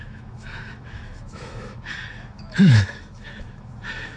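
A rock climber breathing hard and fast with effort in quick short breaths, with one loud falling grunt a little under three seconds in.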